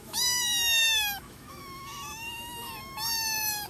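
Kittens meowing: a loud, high-pitched meow, then a quieter, longer one, then another loud meow near the end.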